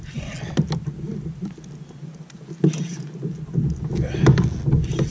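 Wind rumbling on the microphone aboard a kayak, with scattered sharp clicks and knocks and a few short bursts of hiss, likely water sloshing. The low rumble drops away for about a second near the middle.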